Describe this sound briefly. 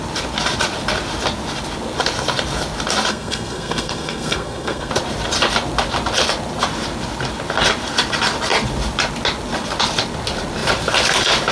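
Paper envelope and packaging being opened and handled by hand.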